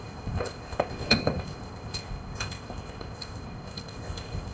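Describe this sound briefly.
Mukbang eating at a table: chewing and squishing of chole bhature eaten by hand, with scattered clinks of serving spoons and fingers against steel plates and bowls.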